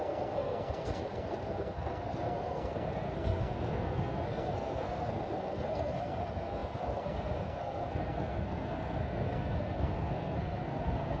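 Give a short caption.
Hastings diesel-electric multiple unit 1001 running at speed, heard from an open window: a steady loud rumble of wheels on rail and the train's running, with a few sharp clicks as it passes over pointwork.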